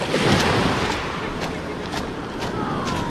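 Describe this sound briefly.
Small waves breaking and washing over a beach of small pebbles.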